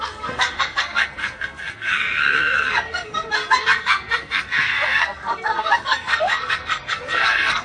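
People laughing, with bits of voice and scattered short clicks and knocks.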